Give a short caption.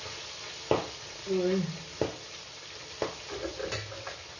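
Bangus (milkfish) slices sizzling in oil in a pan, with scattered clicks of metal tongs against the pan as the fish is turned.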